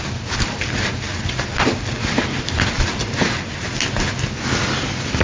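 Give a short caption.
Hands gripping and moving a patient's arm on an adjusting table.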